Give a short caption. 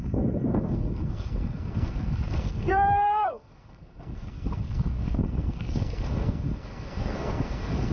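Wind buffeting the action-camera microphone over shallow surf washing along the beach.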